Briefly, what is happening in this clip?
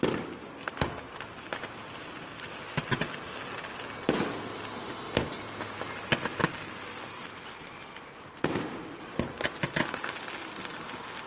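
Aerial fireworks bursting: sharp bangs at irregular intervals, often two or three in quick succession.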